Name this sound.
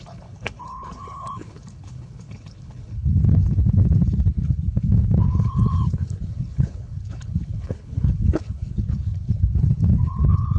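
monkey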